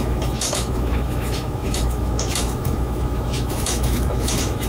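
Small parts of a wooden build kit being handled on a table: irregular light clicks and scrapes as a wing nut is fitted onto a screw, about two a second, over a steady low hum.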